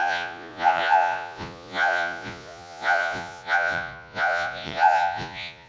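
Shih Tzu barking sharply and repeatedly, about one or two barks a second, an agitated defensive outburst at someone attacking its owner.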